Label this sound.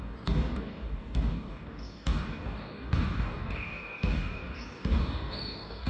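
basketball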